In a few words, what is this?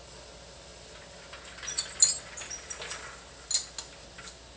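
metal tools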